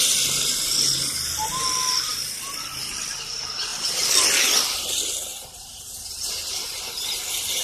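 RC drift car sliding around on asphalt: a hissing whine of the electric motor and hard drift tyres scrubbing across the pavement, swelling as the car sweeps past close by about four seconds in and fading as it moves off.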